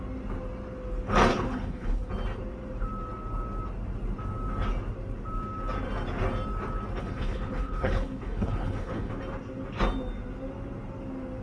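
Caterpillar 316EL excavator's diesel engine running steadily, heard from inside the cab. An alarm beeps about once a second for several seconds in the middle, and two sharp knocks stand out, the loudest about a second in and another near the end.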